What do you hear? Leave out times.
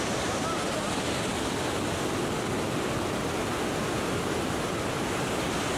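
Waterfall pouring down rock slabs.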